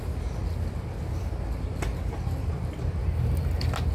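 Open-air stadium background noise, mostly a steady low rumble, with a faint click about halfway through and a sharper click near the end.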